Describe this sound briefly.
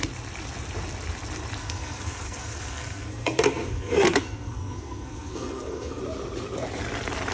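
Water poured into a hot pan of frying papaya sizzles loudly.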